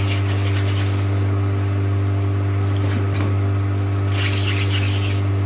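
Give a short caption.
Hands rubbing together and working soft sugarpaste between the fingers and palms: soft rubbing in several spells.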